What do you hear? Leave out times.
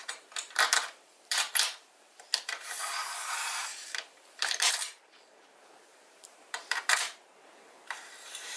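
Handling noise from a small steel door hinge on paper: short metallic clinks and scraping strokes, mixed with scratchy pen strokes on the paper and a few faint squeaks.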